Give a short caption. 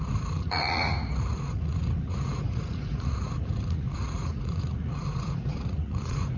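Cat purring steadily and continuously.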